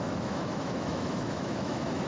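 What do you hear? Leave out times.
Sea surf breaking and washing up a sandy beach.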